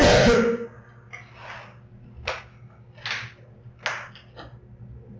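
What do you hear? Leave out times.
A person coughing.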